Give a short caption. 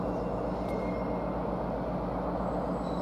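Class 60 diesel-electric locomotive's eight-cylinder Mirrlees engine running under load as it hauls a loaded stone train, growing slowly louder as it approaches.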